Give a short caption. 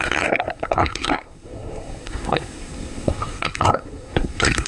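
Underwater water noise around a camera housing.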